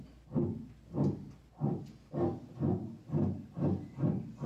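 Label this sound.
voice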